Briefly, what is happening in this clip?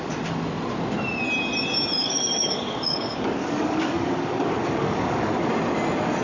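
Kawasaki R62 subway train pulling out and running away on elevated track.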